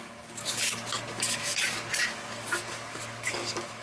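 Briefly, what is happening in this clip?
Small scissors snipping through paper in short, irregular cuts, faintly, as a paper cut-out's outline is trimmed.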